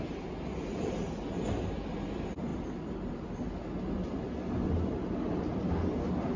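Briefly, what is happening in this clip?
Cabin sound of a Moscow Metro 81-740/741 articulated train running underground: a steady rumble of wheels and running gear.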